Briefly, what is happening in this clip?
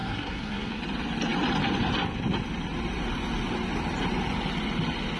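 Diesel engines of farm tractors and an excavator running steadily with a low hum.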